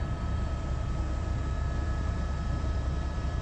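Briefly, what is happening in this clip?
Helicopter cabin noise in steady cruise: a deep, constant rotor and engine drone with steady high whining tones over it.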